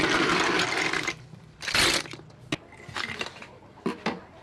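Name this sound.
snail shells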